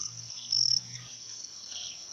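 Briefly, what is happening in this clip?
Insect chorus: a steady high trill.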